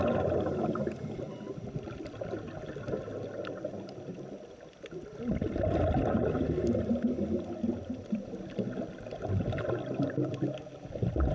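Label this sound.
scuba bubbles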